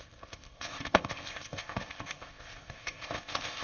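Cardboard and packing being handled and rummaged through in a camera box: rustling with a string of light knocks and clicks, and one sharper knock about a second in.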